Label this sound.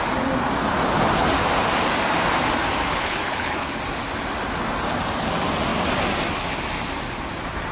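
traffic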